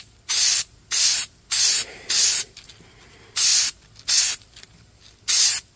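K&N aerosol air-filter oil sprayed in about a dozen short bursts onto the outside pleats of a reusable cotton performance air filter, row by row, with a longer pause a little past halfway. The bursts are kept short so the filter is oiled sparingly and not oversaturated.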